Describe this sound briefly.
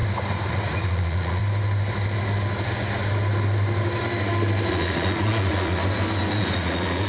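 CSX freight train passing close by.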